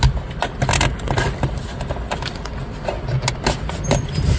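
Plastic clicks and handling noise as the hidden dash-camera cover is pressed and snapped into place over the rearview mirror mount, with one sharp click about half a second in the loudest.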